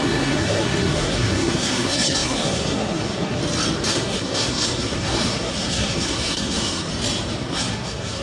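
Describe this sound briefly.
Freight train of hopper wagons hauled by Siemens Vectron electric locomotives rolling past.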